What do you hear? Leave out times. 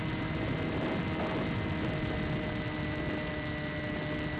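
Electric pusher motor and propeller of an AXN Floater-Jet foam RC plane heard from its onboard camera.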